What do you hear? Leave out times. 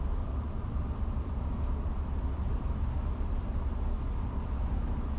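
Steady low rumble of a Mercedes-Benz Travego coach cruising at highway speed, heard from inside the front of the cabin: engine and tyre noise at an even level, with a few faint ticks.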